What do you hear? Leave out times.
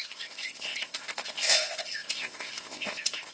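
A group of budgerigars chattering and chirping, many short overlapping squawky calls with no break.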